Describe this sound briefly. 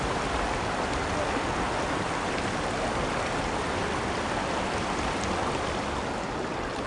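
Shallow, rocky river flowing over stones, a steady rushing of water close to the microphone.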